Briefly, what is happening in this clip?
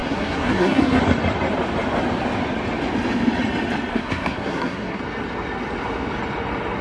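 Red-and-grey LHB passenger coaches of an Indian express train rolling past close by at speed.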